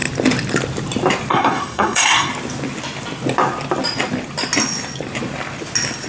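Metal spoons and forks clinking and scraping against white ceramic bowls as people eat: scattered light clinks, a few sharper ones with a brief ring.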